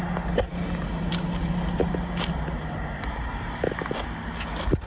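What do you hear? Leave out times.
Footsteps crunching on loose gravel track ballast, in a few uneven sharp steps, over low wind rumble on the microphone.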